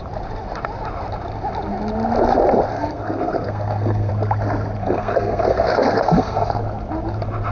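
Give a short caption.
A largemouth bass being reeled in on a baitcasting reel.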